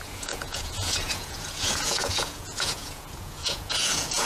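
Gloved fingers twisting and scraping at a small cover on a car's rear suspension: a run of short, irregular scrapes and clicks.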